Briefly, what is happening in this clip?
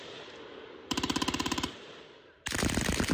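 Machine guns firing tracer rounds in long bursts, one after another, with short breaks between strings.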